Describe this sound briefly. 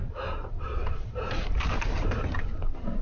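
A person breathing hard while scrambling over rock and bringing a kayak up out of the water.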